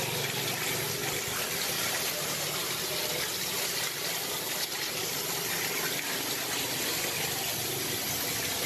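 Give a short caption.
Tap water running steadily into a plastic basin of leafy greens as hands swish and rinse them, with a steady low rumble under the splashing.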